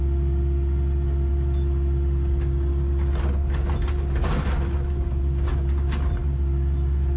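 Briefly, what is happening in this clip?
Excavator's diesel engine running steadily under load, a constant drone with a steady hum above it, with scattered knocks and clatters from the machine's work.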